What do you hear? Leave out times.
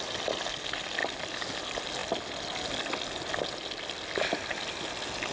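Flour-coated trout pieces frying in hot oil in a metal frying pan: a steady sizzle with many scattered pops.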